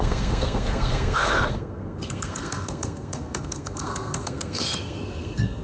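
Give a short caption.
Laptop keyboard typing.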